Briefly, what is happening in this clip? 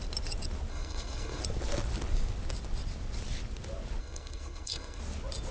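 A knife working through a raw river eel on a table: wet scraping and squelching of the flesh, with scattered sharp clicks and knocks of the blade against the tabletop.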